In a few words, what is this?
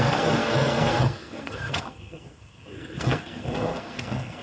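printer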